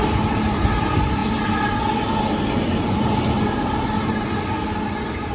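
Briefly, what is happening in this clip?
Sydney Trains double-deck electric passenger train running past.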